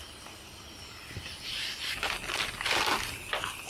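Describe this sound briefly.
Crinkling and rustling of hands handling food and cooking gear, with many scattered sharp clicks and crackles.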